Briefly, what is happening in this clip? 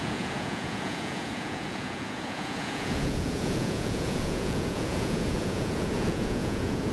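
Ocean surf breaking on a beach, a steady rushing wash, with wind rumbling on the microphone.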